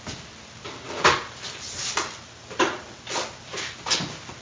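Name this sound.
tapping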